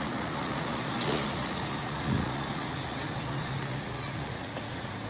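Mercedes-Benz Actros 4144 fire truck's diesel engine running steadily as the truck pulls away, with a short hiss of air about a second in and a low thump a second later; the engine gets a little quieter near the end as the truck moves off.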